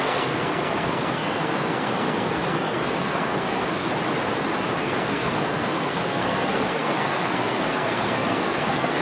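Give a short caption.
Whitewater river rapids rushing, a steady, unbroken rush of water.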